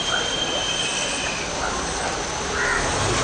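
Crows cawing a few times over outdoor background noise, with a vehicle's low engine sound coming in near the end.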